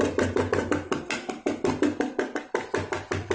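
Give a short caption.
Wire whisk beating cake batter in a plastic mixing bowl.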